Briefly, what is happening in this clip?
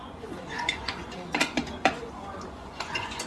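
Irregular faint metallic clinks and taps of a steel lug wrench being fitted onto the lug nuts of a minivan's rear wheel.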